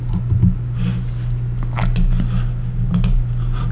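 A few sharp clicks at a computer as the presentation slide is advanced, the clearest about two seconds in and again about a second later, over a faint steady low hum.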